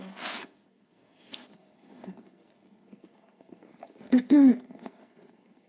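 A person's breathy, close-to-the-microphone sounds with a loud, brief voiced exclamation about four and a half seconds in.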